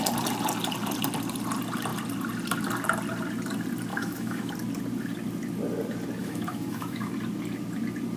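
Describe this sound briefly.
Water pouring from a small model oil trap into a drinking glass.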